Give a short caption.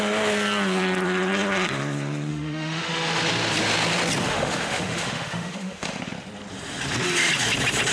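Rally2 rally cars with turbocharged four-cylinder engines driven flat out on gravel. The engine note climbs and drops over and over through gear changes and lifts, with a few brief drops in level.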